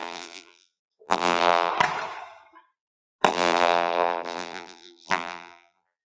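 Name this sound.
fireworks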